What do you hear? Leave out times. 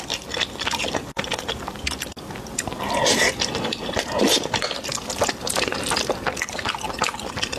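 Close-miked chewing and eating sounds of a person working through spoonfuls of braised pork belly and cooked grain: a dense, continuous run of small wet clicks and smacks.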